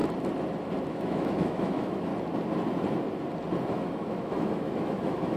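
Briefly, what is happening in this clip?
Steady rumble of a car driving along a road, engine and tyre noise heard from inside the car, with a faint steady hum that drifts slightly in pitch.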